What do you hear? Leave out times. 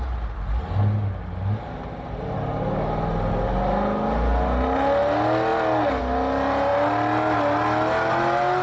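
Heard from inside the cabin, a C6 Corvette's built V8 with a stage 4 custom camshaft, headers and a loud full exhaust climbs in pitch several times as the car accelerates through the gears, with a steadier cruising drone in between.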